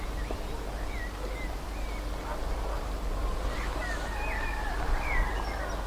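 Birds chirping and calling in short gliding notes, over a low steady rumble.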